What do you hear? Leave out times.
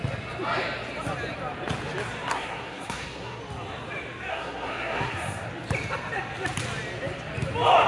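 Indistinct chatter of players and spectators echoing in a large gym hall.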